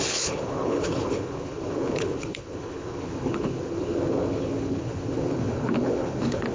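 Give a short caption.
Steady low background hum outdoors.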